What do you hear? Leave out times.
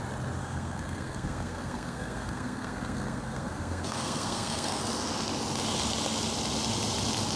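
Racks of lamb searing in a smoking-hot oiled cast iron skillet: a steady sizzle as the crust forms, its level dropping and rising abruptly a few times.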